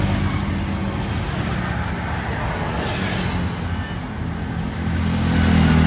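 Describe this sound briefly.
Road traffic.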